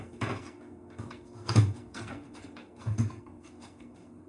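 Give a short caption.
Clicks and knocks of a vacuum cleaner motor and its plastic housing being handled and fitted together by hand.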